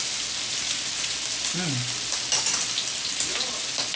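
Sliced pork belly and beef sizzling steadily on a tabletop grill plate, the fat spattering. A brief hum from a voice about two seconds in, and a few sharp clicks of utensils near the end, the loudest just after four seconds.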